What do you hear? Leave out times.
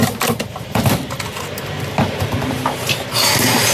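Scattered clicks, taps and knocks of plastic and metal computer parts being handled: a hard drive in its plastic caddy fitted into a small desktop PC case and its cables pushed home.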